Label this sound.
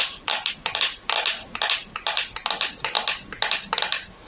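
fingernail tapping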